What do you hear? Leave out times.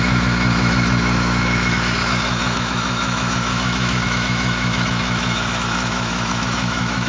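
Bicycle-mounted 80cc two-stroke engine kit idling, shaking and rattling the bike.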